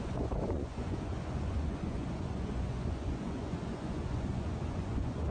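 Hurricane Irma's wind buffeting the microphone with a heavy, steady rumble over the rush of storm-surge water churning through a flooded street.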